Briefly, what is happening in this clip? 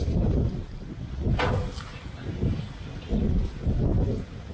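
Wind buffeting the microphone in uneven gusts. Steel hydraulic-cylinder parts are handled through it.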